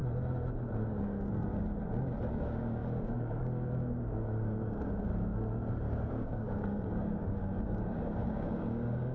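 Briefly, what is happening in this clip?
Porsche 911 rally car's flat-six engine.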